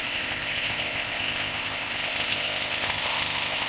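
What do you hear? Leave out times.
Farm tractor engines idling steadily.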